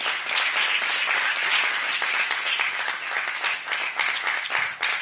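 Audience applauding: dense, steady clapping that keeps up at an even level.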